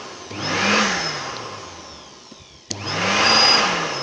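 Electric blower (1000 W) switched on in short bursts, its motor spinning up and winding back down each time. A burst starts about half a second in and another about three seconds in, forcing air through a motorcycle cylinder head's port to test whether the valves leak.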